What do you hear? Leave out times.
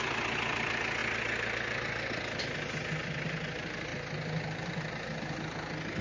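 Engines of a tractor-drawn herbicide spraying rig running steadily, with a water pump driving the spray hose. The engine note shifts a couple of times, and there are a few sharp clicks.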